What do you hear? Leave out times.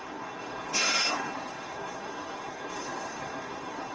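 Dover hydraulic elevator, modernized by ThyssenKrupp, travelling up with a steady hum and a thin constant whine.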